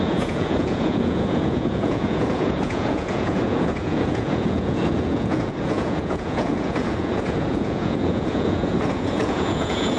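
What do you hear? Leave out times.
A ScotRail Class 380 electric multiple unit running along the platform, its wheels rumbling and clattering on the rails. High-pitched wheel squeal rises and fades at times.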